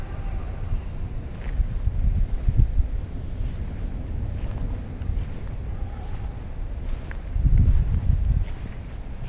Achumani Alto, La Paz
por Oscar Garcia
Our Lady of Peace, Bolivia, September 2012